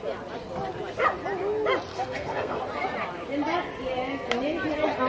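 A dog barking a few times over people talking in the background.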